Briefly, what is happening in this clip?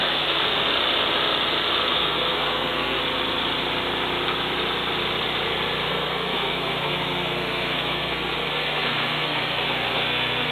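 Walk-behind petrol snowblower engine running steadily while clearing snow.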